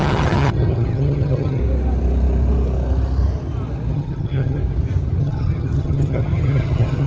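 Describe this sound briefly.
A vehicle engine running steadily.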